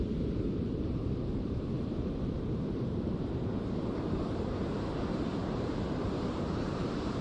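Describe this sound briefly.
Surf breaking and washing around the angler's feet, under heavy wind noise on the microphone.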